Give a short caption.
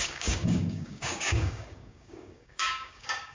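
A thick expanded-polystyrene foam slab being slid and pushed across the plywood table of a hot-wire foam cutter.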